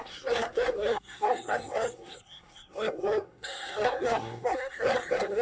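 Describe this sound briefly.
Dog barking sounds.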